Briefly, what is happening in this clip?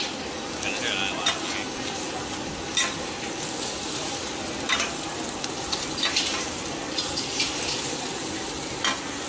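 Egg frying and sizzling in a large wok for an oyster omelette.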